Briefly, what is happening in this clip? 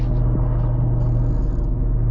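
A steady low engine hum runs throughout, with a few short whirring bursts as a spinning reel is cranked to bring in a hooked fish.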